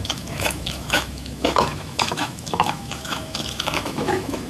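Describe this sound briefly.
Close-miked chewing and biting of food.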